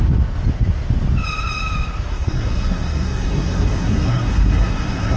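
City street traffic heard from a moving bicycle, with steady wind rumble on the microphone. About one and a half seconds in, a vehicle horn gives one short beep. In the second half a vehicle engine hums underneath.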